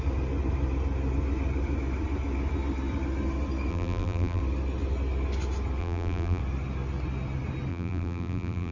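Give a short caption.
Ford F-150's 2.7-litre twin-turbo EcoBoost V6, just started by remote start, idling with a steady low rumble.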